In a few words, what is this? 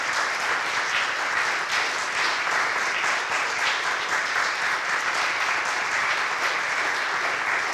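audience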